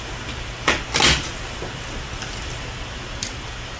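A few soft clicks and taps of trading cards and clear plastic sleeves being handled, the loudest about a second in, over a steady faint hiss.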